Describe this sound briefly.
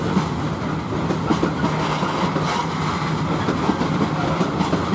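Freight train of tank wagons rolling past, steel wheels clicking over the rail joints over a constant rumble of the cars.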